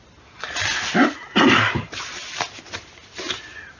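Rustling and scraping as a banjo wrapped in a thin white protective sheet is pulled out of its padded gig bag, the loudest scrape about one and a half seconds in, followed by a few light knocks of handling.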